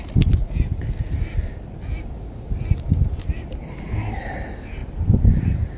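Wind buffeting the microphone in a steady low rumble, with a few small clicks and rustles from handling a handheld fish scale clipped to a trout's jaw.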